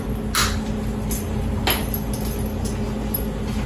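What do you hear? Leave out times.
Handling noise in a quiet room.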